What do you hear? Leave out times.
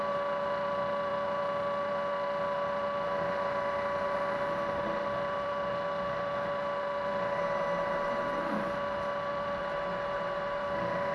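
A metal lathe with a geared headstock running at a steady speed, its gears giving a steady whine.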